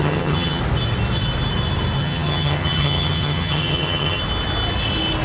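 Busy road traffic: a steady low rumble of engines, with thin high-pitched tones sounding on and off over it from about half a second in.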